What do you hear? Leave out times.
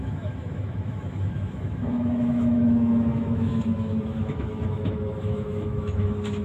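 Tram running, heard from inside the passenger car: a pitched electric whine from the drive comes and goes in stretches over the steady rumble of the wheels on the rails.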